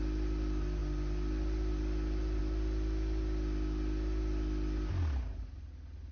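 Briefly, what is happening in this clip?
BMW R 1150 GS boxer twin engine held at a steady 3000 rpm during an oil pressure test.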